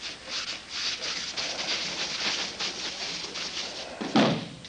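Bare feet sliding and judo uniforms rustling on the tatami mat, then near the end one heavy thump of a body landing on the mat.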